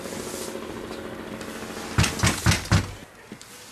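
A steady low hum, then four quick knocks on a room door about a quarter second apart, starting about halfway through.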